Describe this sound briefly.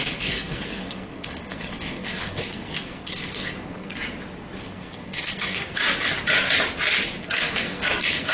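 Scissors cutting through a brown-paper sewing pattern: a run of crisp snips with the paper crackling as it is handled, and a couple of louder knocks.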